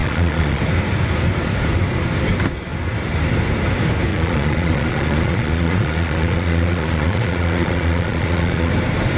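Heritage steam train running slowly, a steady rumble heard from on board, with a brief drop in level about two and a half seconds in.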